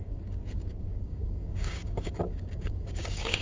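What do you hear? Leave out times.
Scattered crackles and scrapes of rubber-gloved hands handling an aglaonema's roots, settling the plant into a plastic pot and pressing in coconut-husk potting mix, over a low steady hum.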